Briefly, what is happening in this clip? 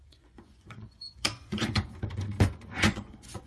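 Metallic clicks and clatter of small button-making parts handled on a Tecre 1-inch button press, in two bunches of sharp clacks.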